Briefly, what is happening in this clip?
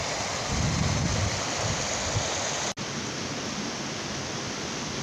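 Steady rushing of a small mountain stream running over rocks.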